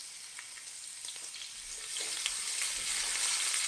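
Chopped onion, celery, carrot and peppers sizzling in hot olive oil in a pot, with small crackles; the sizzle grows louder about halfway through.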